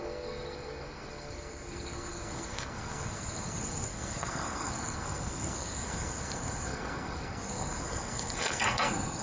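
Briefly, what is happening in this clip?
Crickets trilling in a steady high, pulsing chirr.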